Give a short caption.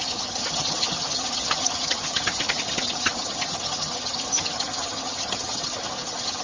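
Chapli kababs shallow-frying in hot oil in a cast-iron skillet.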